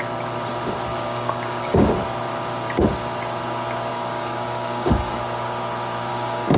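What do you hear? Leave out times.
Orange juice being strained by hand through a plastic mesh sieve: liquid splashing and pouring into the container below in two spells.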